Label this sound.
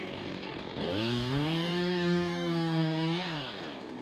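chainsaw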